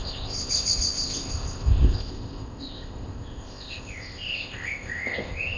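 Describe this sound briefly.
Many songbirds singing together in woodland: overlapping chirps, trills and warbled phrases throughout.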